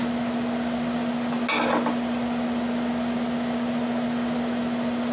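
A serving utensil clinks once against the cookware about one and a half seconds in, over a steady hum.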